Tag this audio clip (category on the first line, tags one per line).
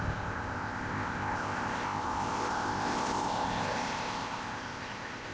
Soundscapes > Urban
Car
Drive-by
field-recording